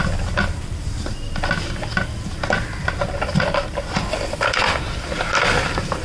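Scattered light clicks and taps from the plastic body and floor head of a handheld stick vacuum being handled on a tiled floor, with two sharper knocks a little past the middle. The vacuum's motor is switched off.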